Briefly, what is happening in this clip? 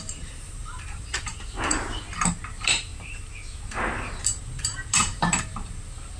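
Irregular metallic clinks and clicks of an adjustable wrench gripping and turning on a ceiling fan's steel motor head and shaft, with a few short scrapes, as the head is loosened to open the fan.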